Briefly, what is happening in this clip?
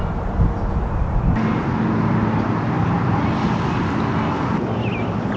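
Outdoor lakeside ambience: a steady rushing background with a few short bird chirps.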